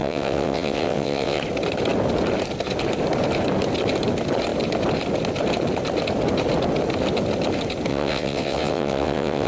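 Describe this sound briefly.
Hoofbeats of several horses moving along a dirt trail, heard from the saddle, under a steady rush of wind on the microphone.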